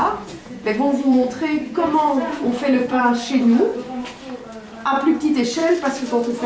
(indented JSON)
{
  "title": "L'Hocaille, Ottignies-Louvain-la-Neuve, Belgique - KAP Le Levant",
  "date": "2016-03-24 15:20:00",
  "description": "This is the continuation of the first recording, the workshop is beginning. As there's a lot of people, a few place (kots are small) and very friendly ambience, it's very noisy ! People begin to learn how to make bread.",
  "latitude": "50.67",
  "longitude": "4.61",
  "altitude": "125",
  "timezone": "Europe/Brussels"
}